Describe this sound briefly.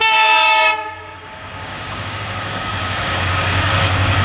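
Twin EMD two-stroke diesel locomotives passing under load with a steady low hum.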